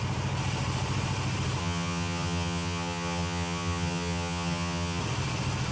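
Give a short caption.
Sawmill band saw running steadily as a thick albasia (sengon) plank feeds through the blade: a constant machine hum under a continuous high hiss, with no let-up.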